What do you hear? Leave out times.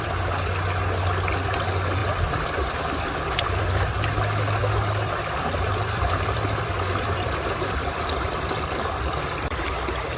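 Shallow stream running over rocks, a steady rushing and trickling, with a low rumble coming and going underneath.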